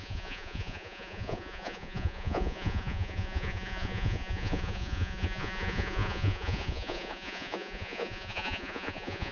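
Wind buffeting the microphone, a low, uneven rumble that swells in the middle of the stretch, with scattered faint crackles and rustles over it.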